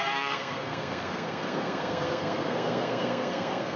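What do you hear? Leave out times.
Road traffic: vehicle engines running over a steady rush of tyres.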